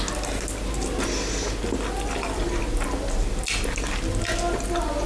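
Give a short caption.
Close-miked eating by hand.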